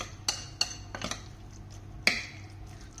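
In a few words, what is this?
spoon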